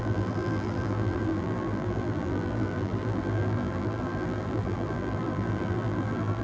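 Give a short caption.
Steady mechanical drone with a low hum and a few faint steady tones: a fire-rated roller curtain's electric motor winding the curtain up, mixed with the hum of factory machinery.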